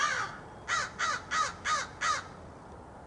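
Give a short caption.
Crow cawing.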